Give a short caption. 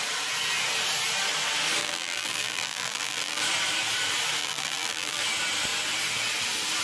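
Angle grinder with a thin cut-off disc cutting through a steel square-tube bracket on a car chassis frame.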